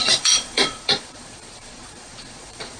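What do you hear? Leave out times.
Metal spoon and ladle clinking against ceramic bowls and a metal stew pot as budae-jjigae is served.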